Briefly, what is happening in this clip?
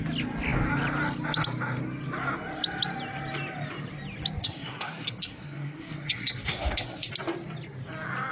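Female Himalayan goldfinch giving short, sharp 'pit pit' call notes, singly and in quick clusters of two to four.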